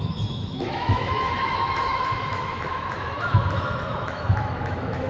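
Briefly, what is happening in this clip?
A basketball being dribbled and players' feet on a hardwood court in an echoing sports hall: repeated low thuds and sharp knocks.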